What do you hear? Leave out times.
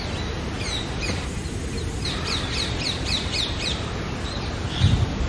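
Small birds chirping.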